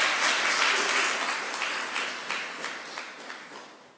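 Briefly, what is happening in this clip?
Audience applauding, an even spatter of many hands clapping.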